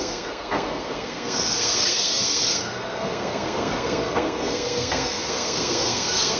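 Tobu Ryomo limited express electric train arriving slowly at a station platform, its running gear rumbling steadily. Three bursts of air hiss cut through: a short one near the start, a longer one of about a second and a half, and another near the end.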